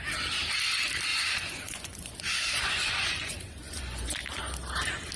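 Blue-and-yellow macaws giving three harsh, raspy squawks, followed by a few sharp clicks near the end.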